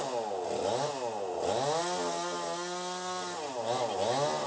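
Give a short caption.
Chainsaw engine running and cutting into a tree trunk. It is revved up and back down several times.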